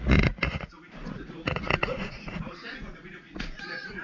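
Indistinct people's voices, with a loud thump about a third of a second in and a few sharp knocks around two seconds in.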